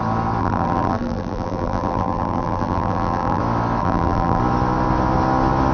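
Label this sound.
motorcycle engine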